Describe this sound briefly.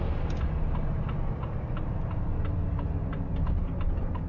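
Volvo FH 460 truck's 13-litre straight-six diesel engine running, with tyre and road noise, heard from inside the cab as the truck slows. A few sharp clicks come through at scattered moments.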